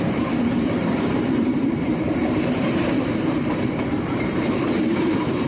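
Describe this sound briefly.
Passenger train running at speed, heard from a coach doorway: a steady, loud rumble of wheels on the rails.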